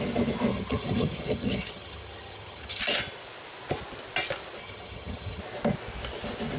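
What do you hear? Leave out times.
Ball peen hammer tapping gasket paper against the edge of a two-stroke engine's cylinder flange to cut out a new paper gasket. It comes as spells of quick light taps, with a few sharper single blows in between.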